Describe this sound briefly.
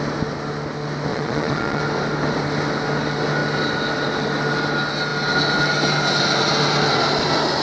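Boat motor running at a steady speed with water rushing along the hull.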